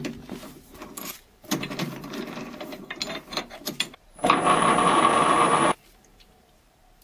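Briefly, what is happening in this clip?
TV-7M school lathe running steadily while a thin twist drill in its chuck bores a pilot hole through a clamped steel angle.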